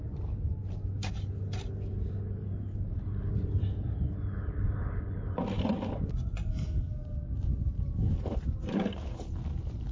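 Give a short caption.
Scattered hard knocks, clicks and scrapes of quahog clams and beach stones being handled in and against a plastic bucket.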